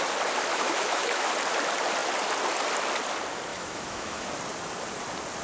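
Estéron river water flowing: a steady rushing hiss, a little softer from about halfway through.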